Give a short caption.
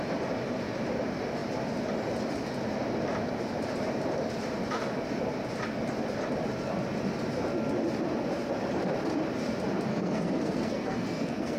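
Interior of a London Underground S8 Stock train running at speed: steady running noise of wheels on rail, broken by scattered clacks over rail joints and points.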